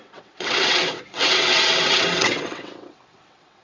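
A wooden dowel pushed along a clamped chisel blade in a jig, the edge scraping a groove down its length. There are two strokes, a short one about half a second in and a longer one of nearly two seconds, before the sound dies away.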